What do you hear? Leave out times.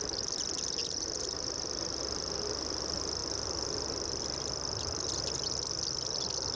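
Common grasshopper warbler (Locustella naevia) reeling.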